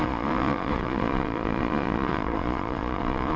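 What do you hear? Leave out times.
Motorcycle engine running at a steady cruise, heard from the bike itself, with wind noise on the microphone.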